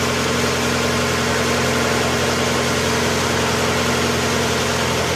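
1992 Mazda Miata's 1.6-litre four-cylinder engine idling steadily. The lifters are quiet now that the fresh oil is up to pressure.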